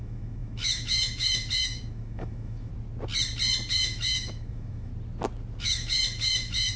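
Smartphone alarm going off with a bird-chirp tone: three bursts of four quick chirps, about two and a half seconds apart, with two short clicks between them.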